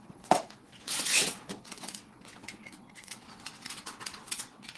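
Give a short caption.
Hands handling and fitting an e-bike's plastic battery pack into the frame: a string of irregular clicks, knocks and brief scrapes and rustles.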